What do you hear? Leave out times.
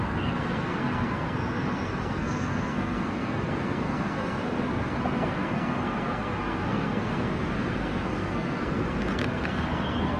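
Steady rumble of distant city road traffic, even and unbroken, with a few faint short tones over it.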